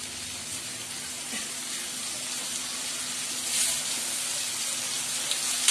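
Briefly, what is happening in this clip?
Tomato and spice masala sizzling in mustard oil in an aluminium kadai, a steady frying hiss as the masala is fried down. Short louder bursts come now and then from stirring.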